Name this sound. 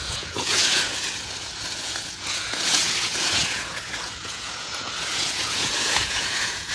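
leaves rustling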